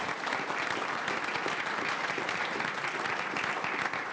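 Audience in a lecture room applauding, a steady mass of many hands clapping.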